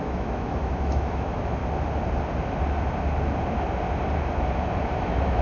S-Bahn Berlin - Train arrives at station, waits, departs, perspective from the street below
S-Bahn train arrives at station (built on an elevated train track), waits and departs prespective from the street below.
announcement, arrival, arrive, arriving, Berlin, depart, departing, departure, platform, rail, railway, railway-station, S-Bahn, train, trains, train-station